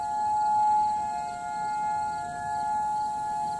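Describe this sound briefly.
Federal Signal outdoor tornado warning sirens sounding a steady, two-pitch tone during a siren test, several heard together across town.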